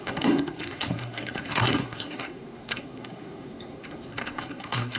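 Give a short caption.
A screw being worked out of a white plastic smart-plug housing with a forked security screwdriver, and the plug and tool handled on a tabletop: scattered irregular clicks and taps.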